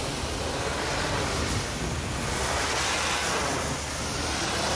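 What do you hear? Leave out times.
High-pressure washer jet spraying water against a truck's canvas tarpaulin cover and body: a loud, steady hiss of spray and splashing that shifts in tone as the wand moves across the surface.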